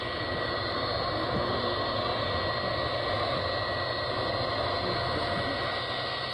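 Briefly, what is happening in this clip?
A Boeing 757-300's twin turbofan engines running at low taxi power as the airliner rolls along the taxiway: a steady jet whine with high tones over a broad rush of noise.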